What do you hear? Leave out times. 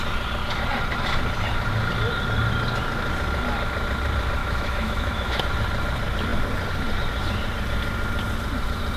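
Safari game-drive vehicle's engine running steadily at low revs, a continuous low rumble, with a thin steady high tone over it.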